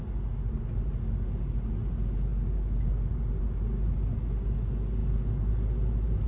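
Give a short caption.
Steady low rumble of road and tyre noise heard from inside a car cabin while driving at highway speed.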